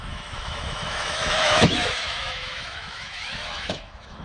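Electric RC car speeding across gravel, its motor whine and tyre noise rising as it comes close and peaking about one and a half seconds in with a sharp knock, then fading away.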